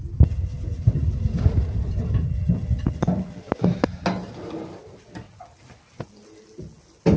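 A metal baking pan clinking and scraping against oven-rack wires as it is handled, with scattered sharp clicks over a low handling rumble and a louder knock about six and a half seconds in.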